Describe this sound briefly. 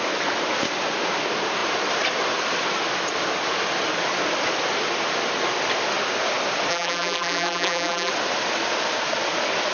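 Small waterfall cascading into a rocky pool: a steady rush of splashing water.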